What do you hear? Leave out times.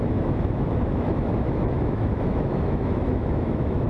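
Light aircraft's piston engine and propeller running steadily, with airflow rushing over the microphone, through final approach and landing rollout.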